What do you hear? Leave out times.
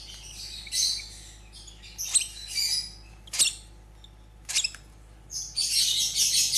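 Lovebird chick about a month old giving raspy, rapidly pulsed food-begging squawks while being syringe-fed formula. The calls come in repeated bursts.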